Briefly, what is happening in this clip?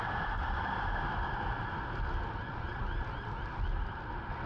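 Several police car sirens wailing.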